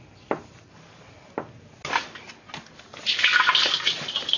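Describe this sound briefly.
Dry wheat straw and soil tipped from a tray into a metal basin.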